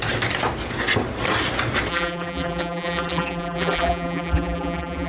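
Paper bills and cash envelopes being handled: soft rustling with light clicks and taps, a few louder ones in the first second and a half, dying down near the end.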